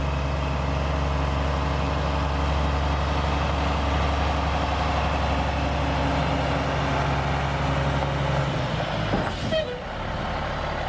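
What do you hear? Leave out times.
Cummins ISM inline-six diesel in a semi truck idling steadily.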